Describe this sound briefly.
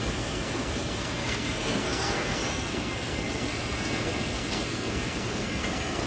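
Moored passenger ferry's engines running steadily, a constant low hum under an even wash of machinery noise.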